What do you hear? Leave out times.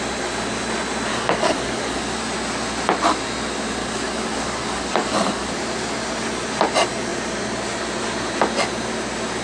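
Kitchen knife cutting through a cotton candy roll and knocking on a plastic cutting board.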